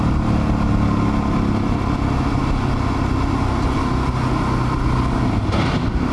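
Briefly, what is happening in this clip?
Suzuki DR-Z400's single-cylinder four-stroke engine running under way, heard from the rider's seat. Its pitch rises and falls as the bike accelerates and eases off, with two brief drops in the sound.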